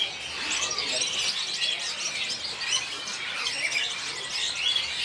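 Many caged songbirds calling at once, overlapping shrill chirps and whistled phrases, among them a cucak cungkok (blue-winged leafbird) singing.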